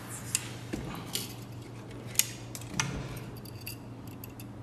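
A few light, sharp metallic clicks and ticks as the steel pull wire and small metal fittings on a scale model truck chassis are handled.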